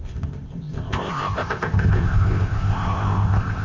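A vehicle engine comes in suddenly about a second in and runs on loudly, with a low rumble from about two seconds in.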